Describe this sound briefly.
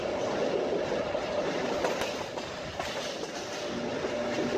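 Electric suburban train running at speed, heard from an open window: steady wind and wheel noise with clicking over rail joints and a steady hum.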